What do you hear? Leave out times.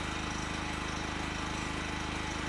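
Westinghouse WHXC8500E-PRO portable generator's engine running steadily just after a first-try electric start from cold.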